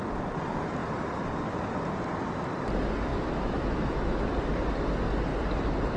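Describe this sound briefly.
Steady rushing of river rapids.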